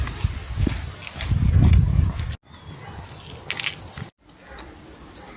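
A small songbird singing short, high, rapid trills, three times, over a low rumbling noise that swells about one and a half seconds in.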